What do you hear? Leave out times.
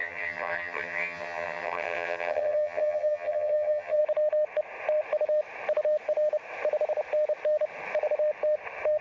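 Morse code tones from a Yaesu FT-817 transceiver's speaker over hissing band noise.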